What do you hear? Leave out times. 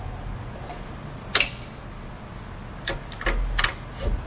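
One-handed bar clamps being set and ratcheted tight on a wooden block on a drill press table.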